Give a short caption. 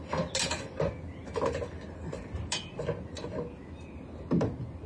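Scattered knocks and clicks of hands, tools and timber being handled at a wooden wall frame and stepladder.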